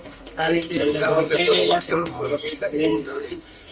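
Insects chirring in one continuous high-pitched band, under a soft voice talking.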